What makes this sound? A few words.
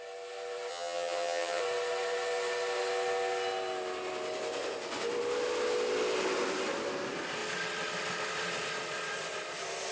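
steam locomotive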